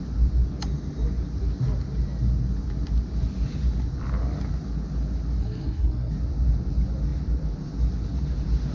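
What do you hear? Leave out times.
A steady low outdoor rumble with a few faint small clicks as fishing line and a release clip are handled on the underside of a drone.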